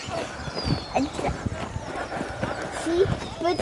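Footsteps on a wood-chip mulch trail, with brief faint children's voices calling out.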